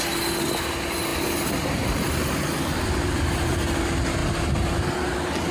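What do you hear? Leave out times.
Road traffic passing on the coastal road beside the railway.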